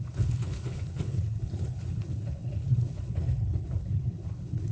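Low rumble of a car heard from inside the cabin. From about half a second in, the tyres crackle and crunch over gravel as the car rolls onto a dirt pull-out.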